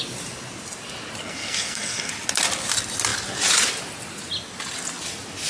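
Fresh leafy greens rustling and crackling as they are handled in a stainless mesh strainer, with a cluster of sharp crackles in the middle.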